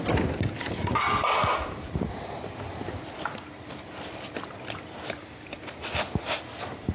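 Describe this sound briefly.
A plastic canister being handled, its cap worked open, and liquid primer poured out, with scattered clicks and knocks of the plastic.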